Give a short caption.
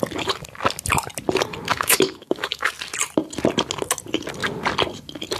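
Close-miked chewing of soft gummy candies.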